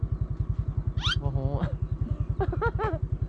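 Small motorbike engine running with a steady, even low throb. Short excited exclamations ("oh, wow") come in about a second in.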